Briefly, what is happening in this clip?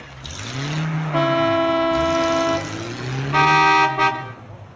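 Several car horns honking in long blasts, on and off, at different pitches and sometimes overlapping, with a low rising-and-falling engine-like tone beneath.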